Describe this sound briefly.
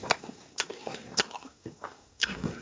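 Close-miked eating with the hands: wet chewing and lip-smacking of rice and cooked saag greens, crisp bites into a raw green chilli, and fingers squishing the rice.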